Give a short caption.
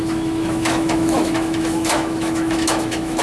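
Footsteps and clanks on a metal boat gangway as a line of passengers walks ashore, with crowd chatter.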